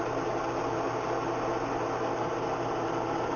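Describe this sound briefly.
CNC milling machine running steadily, its spindle motor and cutter working through a programmed cut.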